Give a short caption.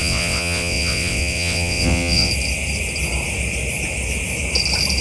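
Night chorus of crickets and other insects, a steady high-pitched trill.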